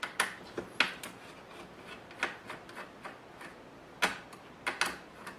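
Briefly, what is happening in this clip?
Laptop disassembly: irregular runs of sharp clicks and taps as the ASUS G73's parts are handled and worked with tools, broken by short pauses.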